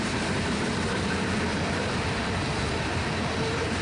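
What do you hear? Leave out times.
Loaded coal hopper cars rolling past on the rails, a steady, even noise of steel wheels on track.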